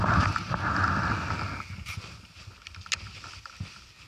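Small inflatable boat moving across calm water: a rush of noise with a few sharp knocks, loudest in the first two seconds and then fading.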